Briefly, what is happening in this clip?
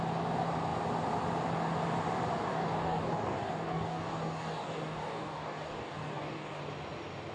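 Boeing 737-800's CFM56 jet engines running at taxi power as the airliner taxis past: a steady jet whoosh with a low hum.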